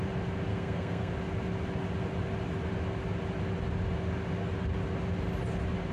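Electric bus heard from inside, humming steadily: one held tone, level in pitch, over a low rumble and hiss.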